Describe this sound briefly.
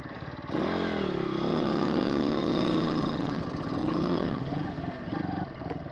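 Pit bike's small single-cylinder four-stroke engine being ridden on a dirt trail, its pitch rising and falling with the throttle.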